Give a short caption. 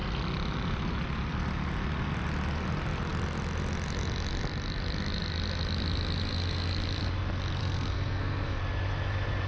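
Motorcycle engine running steadily at cruising speed amid highway traffic, with other vehicles' engines passing.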